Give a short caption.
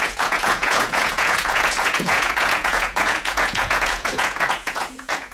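Applause from a small audience.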